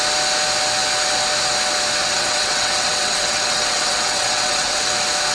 Sound effects > Objects / House appliances
MACHAppl-Blue Snowball Microphone, CU Mini Vacuum Cleaner, Turn On, Run, Turn Off Nicholas Judy TDC
A mini vacuum cleaner turning on, running and turning off.
turn-on, Blue-brand, vacuum, mini-vacuum-cleaner, Blue-Snowball, run, turn-off